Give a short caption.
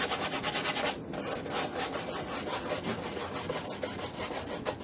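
A wide bristle brush scrubbing back and forth over a stretched painting canvas in quick strokes, spreading a thin film of oil medium over the surface before glazing.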